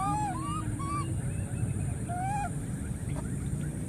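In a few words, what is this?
monkey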